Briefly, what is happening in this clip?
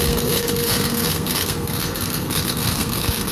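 Steady crackling hiss of metalworking in a welding shop.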